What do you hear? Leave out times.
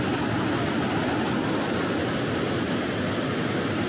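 Fast mountain river rushing over boulders: a steady, unbroken rush of white water.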